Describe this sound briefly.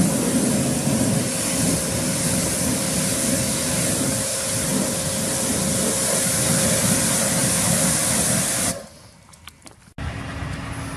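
Pressure washer jet spraying water onto a truck's painted body panels.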